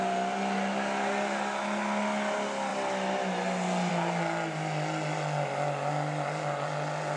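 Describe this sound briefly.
Diesel pickup truck's engine at full throttle while pulling a weight sled, running hard and steady at high revs out of its exhaust stacks.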